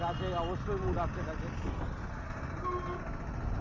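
Motorcycle riding along a street, with a constant heavy low rumble of engine, road and wind noise on the microphone. A man's voice is heard briefly in the first second or so.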